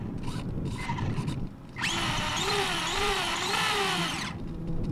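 Small RC monster truck's electric motor and gears whining as the wheels spin freely in the air, the pitch wavering up and down with the throttle, starting about two seconds in. It cuts out briefly and starts again near the end.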